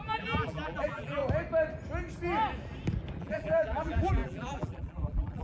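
Shouts and calls from young football players and sideline spectators during open play. Several sharp thuds of a football being kicked stand out, the loudest about three-quarters of the way through.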